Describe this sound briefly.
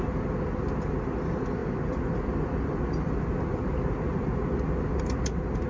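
Steady roar of an Airbus A320-232's engines and airflow heard inside the passenger cabin, even in level throughout.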